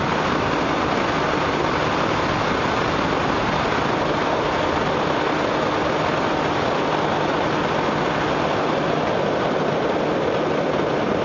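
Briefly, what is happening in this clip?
Foam RC airplane's motor and propeller running steadily under heavy wind rush, heard through a camera mounted on the plane.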